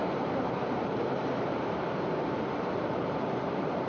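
Model diesel locomotive and freight train running along a layout, a steady drone under the continuous background noise of an exhibition hall.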